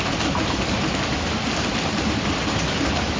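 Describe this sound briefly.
Heavy rain falling on the roof, heard from inside: a steady wash of noise dotted with many separate drop hits.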